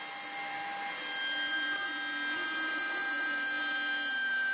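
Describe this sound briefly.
Handheld router mounted in a router table running at full speed with a steady high whine while its bit cuts a rebate along the edge of a wooden board fed against the fence in repeated passes. The sound drops briefly a few times as passes end and the board is repositioned.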